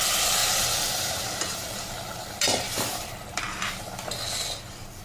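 Boiled water sizzling as it is poured onto sautéed spiced rice in an aluminium pressure cooker. A steel spoon then stirs it, knocking sharply against the pot about halfway through, followed by lighter scraping and clinks.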